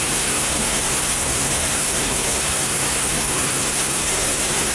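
Tenya CUT50 plasma cutter arc hissing steadily as the torch cuts through 12 mm steel plate.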